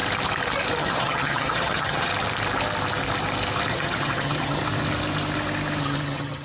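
Chicken curry and potato curry cooking in steel pots on a gas stove: a steady simmering hiss with fine crackles, over a steady low hum.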